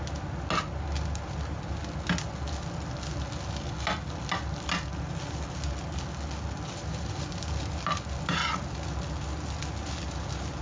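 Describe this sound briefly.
Rice frying in a nonstick pan and being stirred and pressed with a metal spatula, with sharp scrapes and clicks of the spatula against the pan at irregular moments over a steady low hum.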